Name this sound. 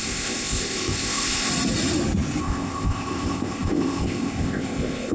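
traction engine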